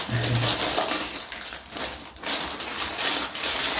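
Clear plastic packaging crinkling and rustling as it is pulled open and handled, in a dense run of small irregular crackles.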